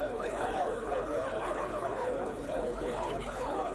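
Several voices talking over one another, a steady babble of chatter.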